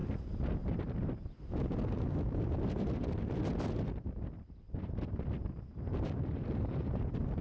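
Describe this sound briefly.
Wind buffeting the microphone in gusts: a low rumbling rush that drops away briefly a few times.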